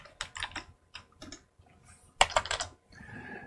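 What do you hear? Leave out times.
Computer keyboard keys pressed in short, irregular clusters of faint clicks with pauses between: keystrokes that re-indent and break lines of code.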